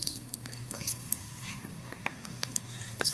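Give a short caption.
Strawberry Pop Rocks popping candy crackling in a baby's mouth as she chews: irregular small clicks and pops, scattered throughout.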